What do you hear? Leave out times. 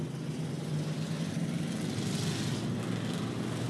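Engines of a field of short-track stock cars running slowly behind the pace truck under caution: a low, steady drone that slowly grows louder.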